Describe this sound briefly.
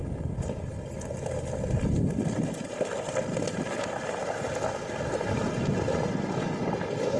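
Wind rumbling on the microphone over the steady drone of an engine running.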